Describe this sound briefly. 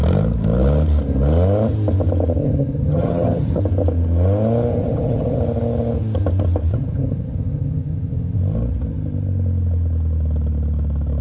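Triumph Spitfire's four-cylinder engine through a quad-tip exhaust, starting up and settling to a steady idle.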